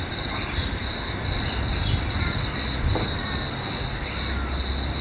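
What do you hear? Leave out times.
Crickets trilling steadily in one unbroken high tone, over a low, uneven background rumble.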